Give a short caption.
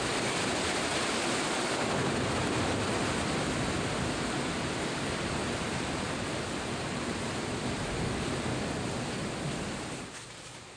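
Sea surf breaking on the rocks outside a sea cave, with wind, heard as a steady rushing hiss.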